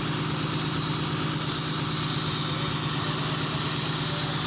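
Fishing boat's engine running steadily, a constant low hum with an even rumble.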